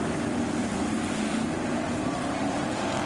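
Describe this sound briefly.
Engines of a pack of dirt-track stock cars running together around the oval, their pitch drifting up and down as cars pass.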